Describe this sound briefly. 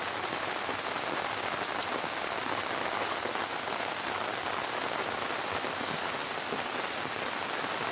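Heavy rain falling steadily, a dense even hiss, mixed with muddy floodwater running over the road.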